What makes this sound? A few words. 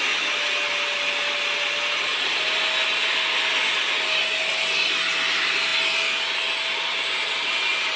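angle grinder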